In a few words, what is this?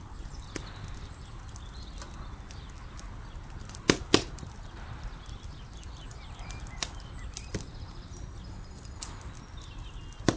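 knocks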